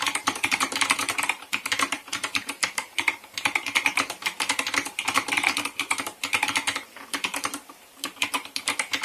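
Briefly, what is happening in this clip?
Continuous fast typing on a mechanical keyboard with clicky Kailh Box Navy switches and PBT keycaps in a plastic 60% case.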